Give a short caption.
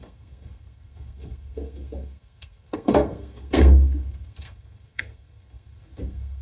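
Handling noise from work on a washing machine's plastic water inlet valves: scattered sharp clicks of wire connectors and hose fittings, and pliers working at a hose connection.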